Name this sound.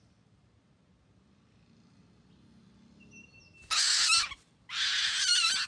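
koel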